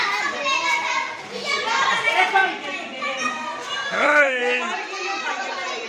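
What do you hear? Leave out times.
Children shouting and calling out as they play, several young voices overlapping.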